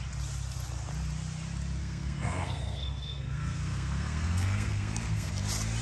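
Quad bike (ATV) engine running close by, its revs rising and falling.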